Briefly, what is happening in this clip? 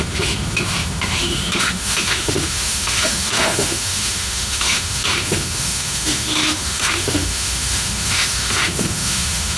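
Noodles sizzling in a hot wok while being stir-fried, with a metal spatula scraping and clacking against the wok in frequent sharp knocks over a steady frying hiss.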